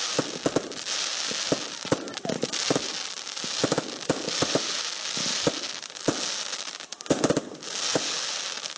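Professional aerial fireworks: a rapid, irregular series of bangs from shells launching and bursting, several close together near the end, over a steady hiss.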